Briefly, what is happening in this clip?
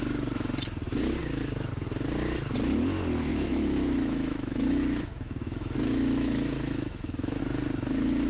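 Beta dirt bike engine running under way off-road, its revs rising and falling continually as the throttle is worked.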